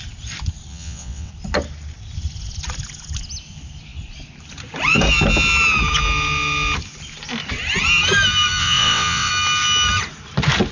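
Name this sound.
trolling motor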